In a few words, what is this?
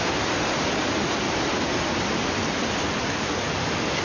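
river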